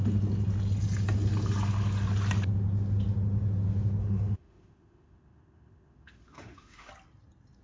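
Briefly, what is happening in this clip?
Kitchen tap running into a stainless steel sink as soaked quinoa is rinsed, the water pouring through a steel mesh strainer into a bowl, with a steady low hum under the flow and a few clicks of the strainer.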